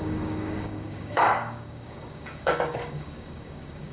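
Chef's knife cutting through a Korean zucchini and knocking onto a bamboo cutting board: three sharp chops, about a second in, near three seconds in, and at the very end.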